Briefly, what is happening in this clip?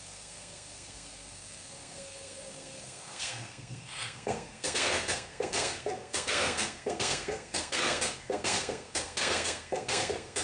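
Wintermann 900 Pro polyurea and foam spray machine starting to cycle.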